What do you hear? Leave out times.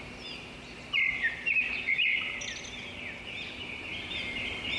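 Birds chirping and singing.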